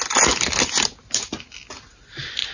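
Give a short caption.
Foil trading-card pack wrapper torn open and crinkled by hand.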